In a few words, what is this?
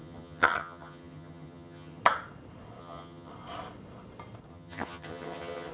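hand mixer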